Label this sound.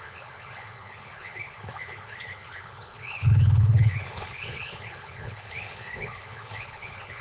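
tiger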